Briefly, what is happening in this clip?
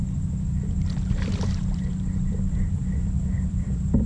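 Steady low rumble of wind on an action camera's microphone.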